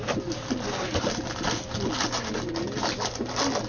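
Foil trading-card pack crinkling and tearing open in the hands, a run of rapid crackles. Under it runs a low, wavering pitched sound.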